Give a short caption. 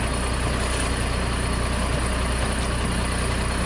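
Diesel engine of a WhiteGMC front-loader garbage truck idling steadily.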